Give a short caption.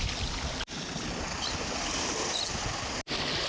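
Wind buffeting a GoPro action-camera microphone over small waves washing against shoreline rocks.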